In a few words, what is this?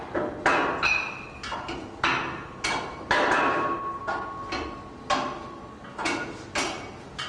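metal clank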